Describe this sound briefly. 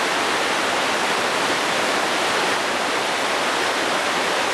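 Stream rushing through white-water rapids.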